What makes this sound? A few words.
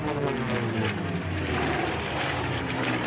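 propeller airplane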